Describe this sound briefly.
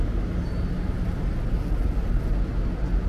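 Outdoor city ambience: a steady low rumble of road traffic, with no single sound standing out.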